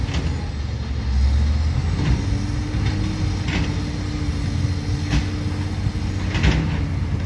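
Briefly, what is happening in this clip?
Caterpillar D7 bulldozer's diesel engine running under changing load, its pitch and loudness rising and falling.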